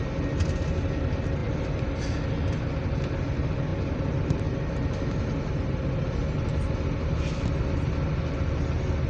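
Steady low engine rumble heard from inside a large vehicle's cabin while it sits in slow traffic, with a few faint clicks.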